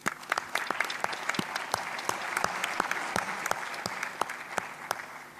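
Audience applauding, with many separate claps standing out. The applause dies away near the end.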